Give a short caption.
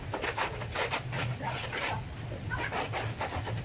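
Rough, quick scraping or brushing strokes on a floor, one after another.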